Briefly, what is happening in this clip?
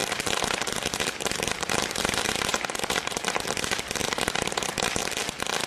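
Brightstar firework fountain spraying sparks with dense, continuous crackling over a steady hiss.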